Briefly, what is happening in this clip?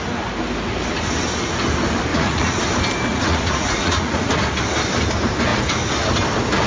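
3D EPS panel wire mesh welding machine running.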